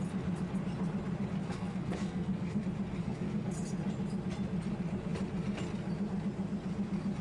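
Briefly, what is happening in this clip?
Hitachi diesel multiple unit running steadily, heard from on board: a constant low engine drone with a fast flutter. Scattered sharp clicks come from the wheels passing over rail joints and points.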